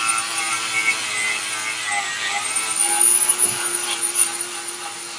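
Angle grinder grinding paint off a steel Jeep frame to bare metal for welding, running steadily with small shifts in its whine as it is worked against the metal.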